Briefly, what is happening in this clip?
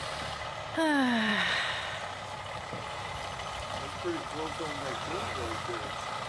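Diesel engine of a Hammar side-loader truck carrying a shipping container, running at a steady low hum as it creeps along a steep dirt driveway.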